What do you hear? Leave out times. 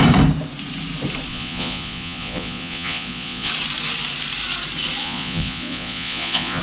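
Floured pieces of western king wrasse sizzling as they shallow-fry in hot vegetable oil in a frying pan.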